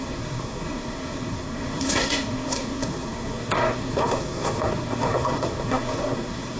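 Kitchen utensils and containers clattering while seasoning is measured into a mixing bowl: scattered knocks and clicks, the loudest a single sharp knock about three and a half seconds in, over a steady low hum.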